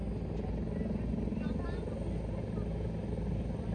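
A turboprop aircraft engine running steadily, heard as a continuous low drone with several held low hums.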